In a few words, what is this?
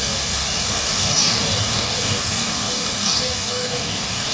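birds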